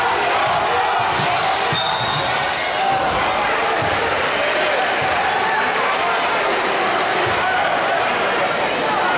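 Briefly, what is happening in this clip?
Live basketball game in an arena: steady crowd chatter and shouts in the hall, with the ball bouncing on the hardwood floor as players dribble up the court.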